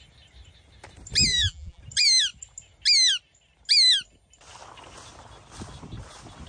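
A shikra calls four times, shrill cries a little under a second apart, each rising then falling in pitch. A low, steady rustling follows in the last two seconds.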